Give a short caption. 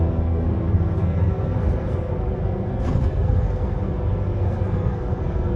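Truck driving at a steady cruise, its engine and tyre noise heard from inside the cab as a steady low rumble.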